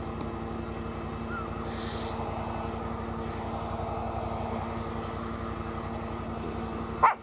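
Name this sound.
dog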